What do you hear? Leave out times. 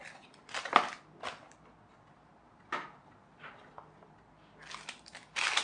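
Hands opening a thin cardboard toy-kit box and sliding out and handling printed card sheets, with crinkling of the clear plastic wrap around them.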